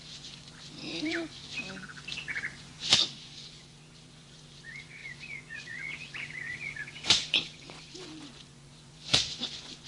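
Short chirping and squeaking animal calls in several bursts, with three sharp clicks, over the steady hiss and hum of an old film soundtrack.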